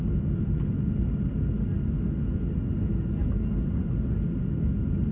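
Steady low cabin rumble of a Boeing 737-800 taxiing, heard from a seat by the wing, with its CFM56-7B engines at idle. A few faint clicks and rattles sound over it.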